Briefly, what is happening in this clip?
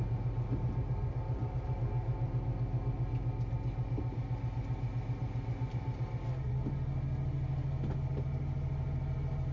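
Fishing boat's engine running steadily: a loud low drone with a fast, even pulse, shifting slightly in pitch and level now and then.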